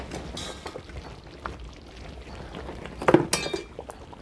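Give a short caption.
Metal karahi full of kadhi handled with a cloth and lifted off the stove.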